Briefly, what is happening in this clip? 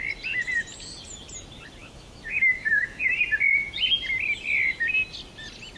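Songbirds singing.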